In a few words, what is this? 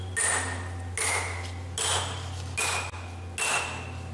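hammer on wedges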